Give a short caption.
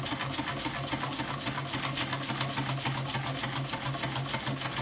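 Home-built beer-can gamma Stirling engine running, its wire crank and displacer linkage clattering in a fast, even rhythm over a steady hum.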